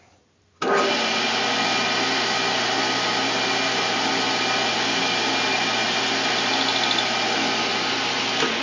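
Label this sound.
lathe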